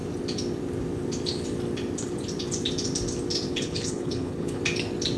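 A fork pressing and flattening a soft, peeled boiled eggplant, making faint irregular wet clicks and taps. A steady low hum runs underneath.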